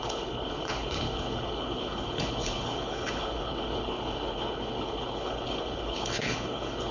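Small hobby scissors snipping once through a strip of glow-in-the-dark tape, a short sharp snip near the end, after a few faint clicks of the tape and tools being handled.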